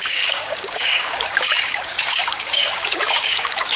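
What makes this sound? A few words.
woodpecker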